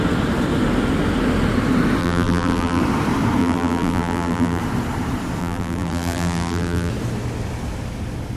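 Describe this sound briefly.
A car driving on the road: steady tyre and road noise with engine rumble.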